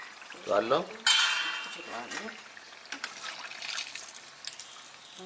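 Halva-filled siamisi pastries deep-frying in a pan of hot oil, the oil sizzling steadily, with a brief loud hiss about one and a half seconds in as a pastry is moved with a slotted metal spoon and a few light ticks of the spoon.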